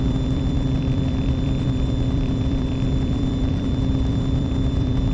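Piper Saratoga's six-cylinder piston engine and propeller running steadily at takeoff power during the takeoff roll, heard from inside the cabin. A thin steady high whine of intercom interference sits over it.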